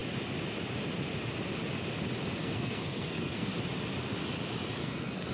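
Canister gas camping stove burning at full flame: the burner's steady, loud roaring hiss just after it has been lit.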